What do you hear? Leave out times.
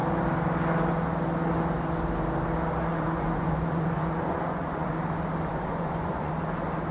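Class 170 Turbostar diesel multiple unit running along the line, a steady diesel engine drone with a humming note over the rumble of wheels on rail.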